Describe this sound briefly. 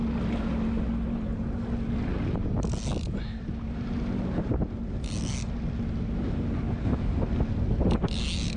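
Jet ski engine running steadily at one low pitch, under heavy wind buffeting on the microphone.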